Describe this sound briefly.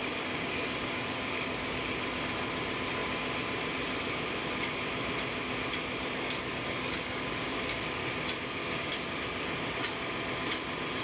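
A hand hammer beating on a spanner at the bowl of a ship's centrifugal oil purifier during reassembly.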